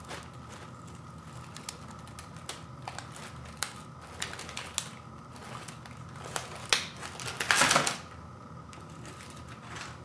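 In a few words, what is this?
plastic wrapper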